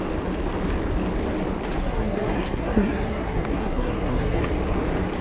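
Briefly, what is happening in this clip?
Steady wind rumble over the microphone and tyre noise from a mountain bike riding along, with a few faint ticks and rattles.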